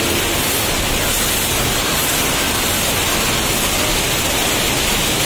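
Steady hiss of room noise, with faint rubbing of a board duster wiping chalk off a blackboard.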